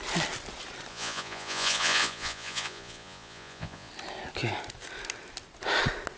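Irregular crunching and rustling of footsteps through dry grass and leaf litter, loudest about one and a half seconds in.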